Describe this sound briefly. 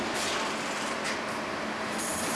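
CNC cut-to-length line running, steel sheet feeding through the leveling rollers with steady machine noise.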